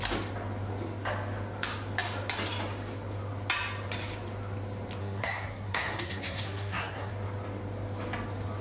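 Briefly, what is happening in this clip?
Irregular clinks and taps against a stainless steel pan as seasoned fish fillets are handled and laid in it, over a steady low hum.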